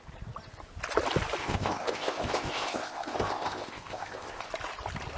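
A hooked carp thrashing at the surface in the shallows, splashing and slapping the water as it is drawn in to the bank. The splashing sets in about half a second in, is heaviest soon after, and dies away toward the end.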